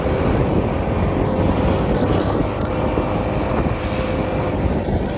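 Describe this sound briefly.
Honda Click scooter running on the road with engine hum, wind and road noise.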